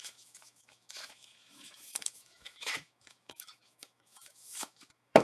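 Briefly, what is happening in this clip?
Hands handling trading cards in clear plastic sleeves and holders.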